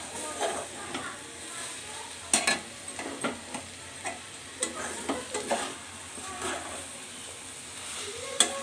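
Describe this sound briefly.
Long metal spatula stirring potatoes and fenugreek leaves in a metal kadai: irregular scrapes and clinks of metal on metal over a steady frying sizzle. The greens' liquid has cooked off, so the vegetables fry dry in the oil.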